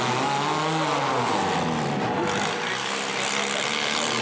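Engines running and revving up and down, several at once, with a Cat compact track loader's diesel passing close by.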